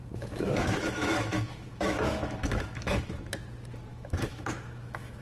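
Handling noise: scattered sharp clicks and two stretches of rustling, over a steady low hum.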